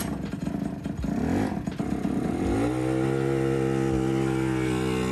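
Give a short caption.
Mazda Miata's four-cylinder engine revving.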